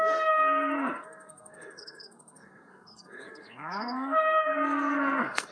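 A cow mooing twice: two long, loud calls about four seconds apart, each rising in pitch, held, then dropping away at the end.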